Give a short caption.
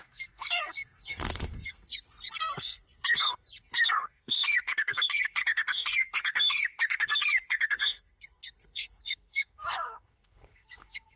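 Grey francolin chicks peeping.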